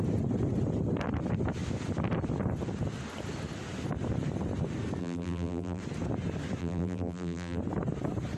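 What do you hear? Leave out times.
Wind buffeting the camera's microphone.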